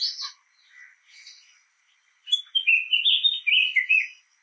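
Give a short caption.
Red-whiskered bulbul chirping, a string of quick whistled notes. It gives three bursts.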